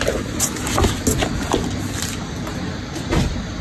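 A handful of soft knocks and handling sounds as a large hardcover book is picked up and moved off a table, the loudest knock about a second in.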